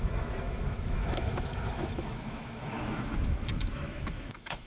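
Low rumble of wind on the microphone while the plastic engine air-filter box lid is pressed down over a new filter, then two sharp clicks near the end as the lid's spring clips snap shut.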